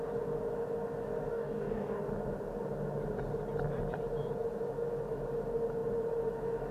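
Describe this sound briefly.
Steady in-cabin drive noise of a car cruising along a road: engine and tyre noise with a constant hum, heard from inside the car.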